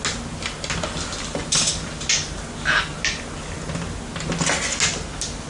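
Irregular sharp clicks and short scratchy taps, one or two a second, from two white cockatoos on a window ledge, their beaks and feet working against the ledge and each other.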